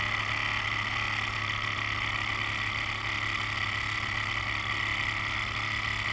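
Small homemade glass beta Stirling engine with a free displacer piston running steadily at about 2,000 rpm.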